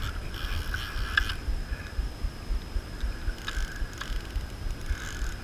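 Low rumble of wind on the microphone, with faint sloshing of shallow water and a few light rustles from a gloved hand gripping the fly rod.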